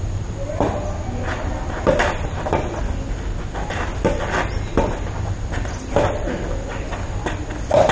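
Badminton rally: rackets striking the shuttlecock in turn, a sharp smack about every second. The loudest hit comes near the end.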